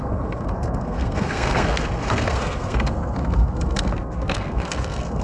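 Wind rumbling on the microphone over water moving against a kayak hull, with scattered light clicks and knocks of handled gear.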